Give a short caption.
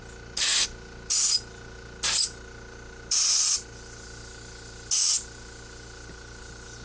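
Short blasts of compressed air from a blow gun nozzle pressed into a carburetor's passages and jets, about fifteen quick hisses in a row, a few with a brief high whistle, testing which passages blow through clear.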